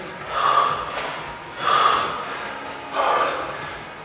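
A man breathing hard while recovering from heavy exertion in a workout: three loud, heavy breaths, a little over a second apart.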